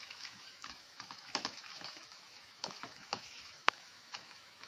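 Metal fork stirring thick pancake batter in a plastic container: faint, irregular clicks and scrapes as the fork knocks the tub, with one sharper click a little before the end.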